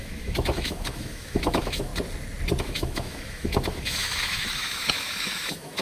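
Meccano toy steam engine running in reverse, chuffing unevenly about once a second; it runs in reverse less well than forward. About four seconds in there is a burst of steam hiss lasting under two seconds, and the engine quietens near the end.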